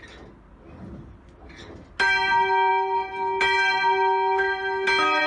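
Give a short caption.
Swinging church bells in a wooden belfry.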